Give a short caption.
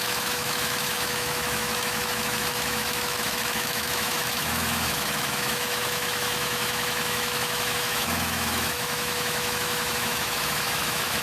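Lego vacuum engine (a shared-crank-valve inline-four run on vacuum-cleaner suction) running steadily while being shifted up through a 10-speed twin-stick transmission. Its low running note changes in steps several times as the gears are changed. A steady whine runs underneath.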